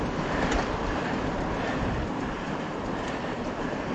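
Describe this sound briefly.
Mountain bike rolling over a rough dirt trail: a steady rumble of tyres and wind, with the bike rattling.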